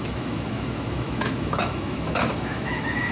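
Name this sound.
strainer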